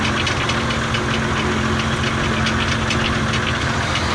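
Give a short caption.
Renault farm tractor's diesel engine running steadily, heard from inside the cab.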